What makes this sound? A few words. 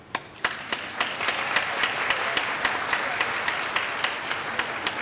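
applause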